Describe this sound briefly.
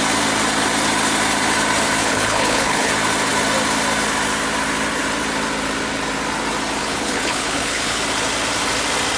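Mahindra Arjun 555 tractor's turbocharged diesel engine running steadily with a 13-tine cultivator hitched.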